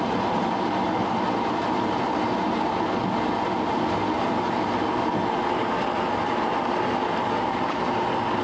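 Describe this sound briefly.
Small manual metal lathe running at slow speed, power feed and half nut engaged, cutting a coarse tapered thread in mild steel bar.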